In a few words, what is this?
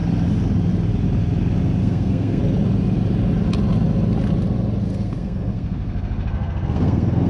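snow tow engine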